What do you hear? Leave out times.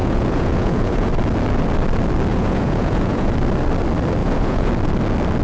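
Steady, loud rushing noise with no clear pitch, the in-flight audio of an RC Carbon Cub S2's analog FPV feed.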